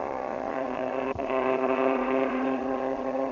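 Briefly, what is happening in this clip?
Pre-war racing car engines, an MG and a Riley, running hard at steady high revs.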